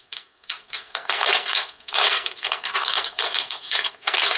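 Clear plastic packaging crinkling and crackling in irregular bursts as it is handled and opened.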